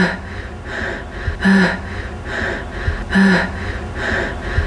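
A person panting hard from climbing stairs: a loud voiced gasp about every second and a half to two seconds, with quieter breaths in between.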